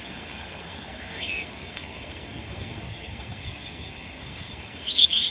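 Outdoor ambience of wind rumbling on the microphone, with brief bird calls: a short rising chirp about one and a half seconds in and a louder call near the end.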